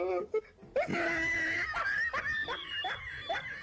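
A person laughing hard: a loud, high shrieking laugh starts about a second in, followed by a run of quick repeated laughs.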